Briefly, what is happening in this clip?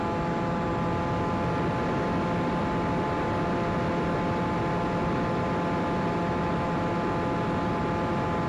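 Electric motor and propeller of a 1 m foam flying wing, heard from the onboard camera: a loud, steady whine with heavy wind rush over the microphone.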